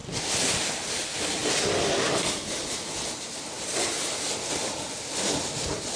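Thin plastic masking sheet crinkling and rustling as it is handled and taped down over a car's rear end, with short, irregular scratchy rustles and light ticks.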